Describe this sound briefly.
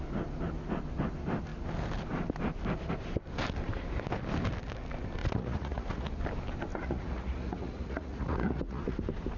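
Wind rumbling on the microphone over a steady hum of honeybees around an opened hive, with scattered knocks and clunks of wooden hive parts being handled.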